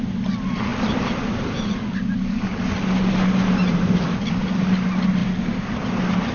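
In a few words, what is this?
ocean waves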